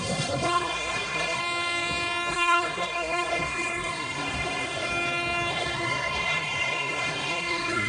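A boat's horn sounding one long, unbroken blast on a single steady pitch, starting about half a second in and held throughout.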